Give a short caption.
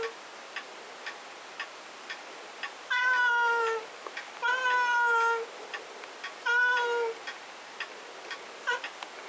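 Domestic cat meowing.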